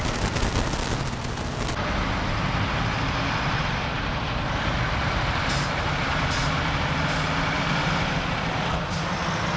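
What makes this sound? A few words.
semi-truck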